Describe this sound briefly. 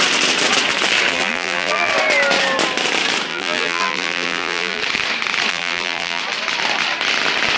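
Ground fireworks in the street crackling and popping rapidly and without a break, loud.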